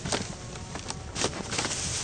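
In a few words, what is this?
clicks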